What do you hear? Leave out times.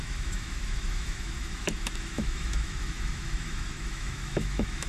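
A Honda Vezel's engine idling steadily while its dual-clutch transmission runs a clutch filling check.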